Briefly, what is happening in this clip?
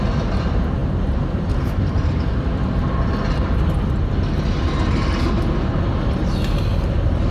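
Steady low rumble of heavy engines.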